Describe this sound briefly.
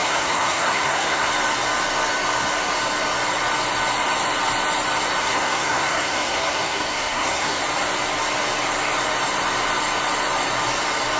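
Handheld hot-air dryer blowing steadily over wet watercolour paint, a constant whooshing whir with a steady hum in it.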